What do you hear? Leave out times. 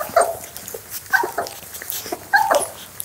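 German shorthaired pointer puppies nursing, giving faint short squeaks and whimpers several times, with small clicks of suckling between them.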